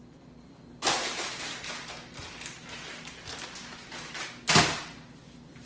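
A plastic snack packet crinkling as it is handled, then a sharp smack near the end as it is dropped into the frying pan.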